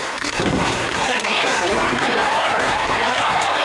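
Ice hockey broadcast: a commentator talking over steady arena crowd noise, with a few sharp clacks of sticks and puck on the ice.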